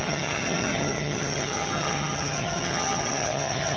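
Steady, echoing din of an indoor soccer game in play in a large metal-walled arena, with faint distant voices in the hall noise.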